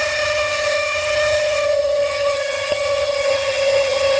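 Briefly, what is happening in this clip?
A steady, high whine with overtones.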